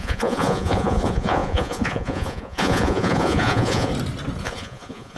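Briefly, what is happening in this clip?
Loaded steel wheelbarrow rolling over a dirt and gravel track, its wheel grinding and its tray rattling.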